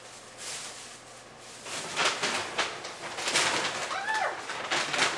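Shopping bags rustling and crinkling as groceries are taken out of them. The rustling starts about one and a half seconds in and carries on in loud, irregular bursts.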